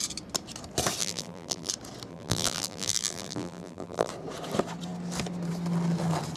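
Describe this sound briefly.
Loose plastic shrink-wrap crinkling and a cardboard trading-card box being handled and opened, with scattered clicks and scrapes as cards in hard plastic holders are pulled out.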